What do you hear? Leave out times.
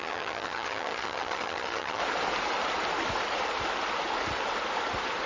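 Steady sound of running, splashing water, as from a pool's spillways and spa bubblers, with small gurgles underneath.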